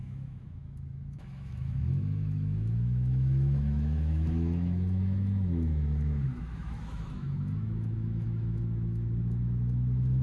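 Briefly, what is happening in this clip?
Turbocharged Nissan Sentra SE-R four-cylinder engine, heard from inside the cabin, pulling away from a stop.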